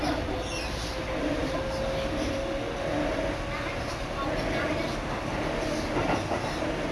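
Keikyu Main Line electric commuter train running between stations, heard from inside the car: continuous rumble of wheels on rail with a steady whine that fades out about five seconds in.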